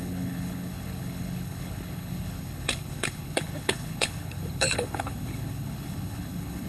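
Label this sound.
knife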